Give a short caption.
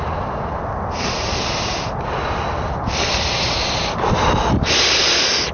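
A person breathing hard right into the microphone.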